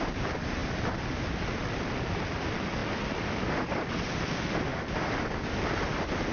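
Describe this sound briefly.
Wind noise from airflow over a Valenta Volcano RC sailplane's onboard camera as it glides.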